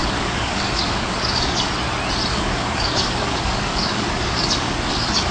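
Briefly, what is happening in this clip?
Small birds chirping repeatedly over a steady background hiss.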